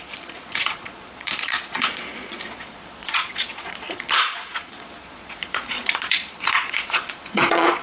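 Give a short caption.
Hard plastic laptop battery case cracking and snapping as it is pried and broken apart with a screwdriver and pliers: a long, irregular run of sharp cracks and clicks, some loud.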